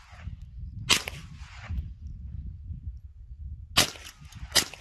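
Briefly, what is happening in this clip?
Gunshots: about six single shots fired at uneven intervals, each trailing off in a short echo.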